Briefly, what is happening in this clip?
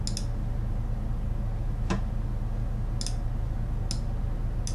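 Computer mouse clicking.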